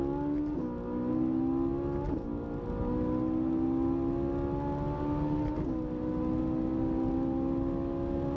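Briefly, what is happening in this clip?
Ferrari 458 Italia's 4.5-litre V8 at full throttle from a standstill, heard from inside the cabin. The engine note sweeps up and drops back at five quick upshifts, from first to sixth gear.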